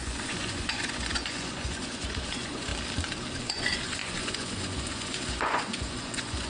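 Chicken sisig sizzling on a very hot sizzling plate: a steady frying hiss with scattered crackles and clicks.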